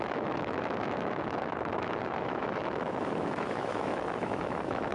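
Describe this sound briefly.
Steady wind rushing over the microphone of a vehicle moving along a road, with engine and road noise mixed in beneath it.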